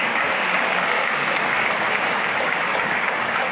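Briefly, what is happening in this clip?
Large theatre audience applauding steadily, a dense, even wash of many hands clapping.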